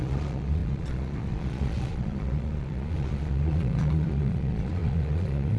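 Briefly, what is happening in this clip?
A steady low rumble, like an engine or traffic running nearby.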